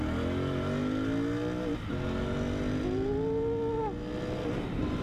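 Royal Enfield Continental GT650's 648 cc parallel-twin engine and exhaust under hard acceleration, the pitch rising, dropping briefly about one and a half seconds in at an upshift, then rising again. Wind rushes loudly over the open helmet visor.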